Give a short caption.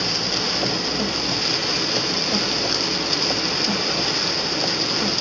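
Steady road and rain noise inside a moving car: tyres hissing on wet asphalt under the engine, with raindrops ticking on the bodywork and windscreen.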